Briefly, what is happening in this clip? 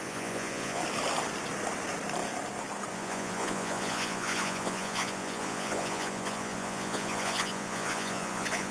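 Water lapping and splashing against a kayak hull on calm sea, with wind on the microphone and a few light knocks.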